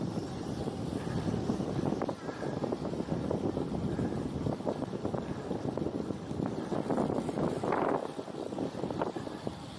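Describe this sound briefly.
Wind rushing over the microphone and tyre noise on the road, from a bicycle ridden at speed.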